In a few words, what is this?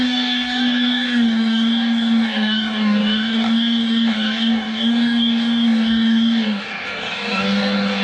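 meat grinder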